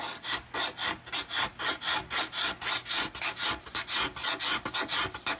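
Small hand scraper shaving a glued-in guitar rosette down flush with the top, in quick short rasping strokes about four a second.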